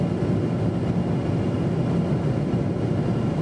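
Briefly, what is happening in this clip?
Boeing 777-200 cabin noise on approach: a steady rumble and rush of the engines and airflow heard from a seat beside the engine, with faint steady hums above it.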